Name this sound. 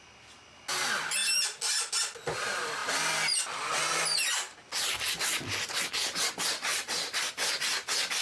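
sandpaper rubbing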